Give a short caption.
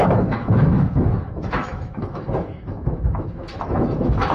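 Cattle moving through a metal livestock trailer: hooves clatter and bang on the floor and walls.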